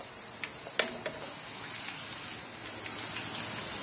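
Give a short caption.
A corn tortilla frying in hot oil in a skillet: a steady sizzle with scattered sharp pops and clicks.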